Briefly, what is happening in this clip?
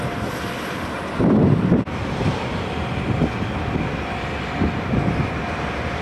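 JNR Class DD51 diesel-hydraulic locomotive running as it pulls away slowly with a train of empty cement tank wagons. Over it, the level-crossing alarm rings with a steady tone.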